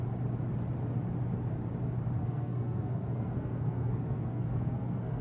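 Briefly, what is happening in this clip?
Steady outdoor city background: a constant low hum under an even wash of distant traffic noise.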